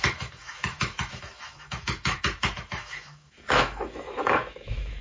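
Quick light taps and scratches of a pen writing on paper, then a sharp plastic crack about three and a half seconds in and a smaller one just after, as a Funko pop pen with a figure topper snaps.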